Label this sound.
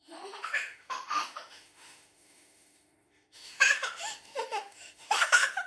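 child laughter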